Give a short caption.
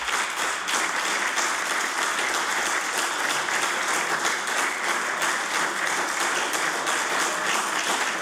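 Sustained applause: many people clapping steadily and densely, with no let-up.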